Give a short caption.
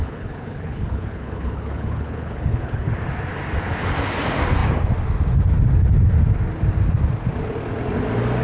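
An SUV, a Toyota Hilux Surf, drives past close by.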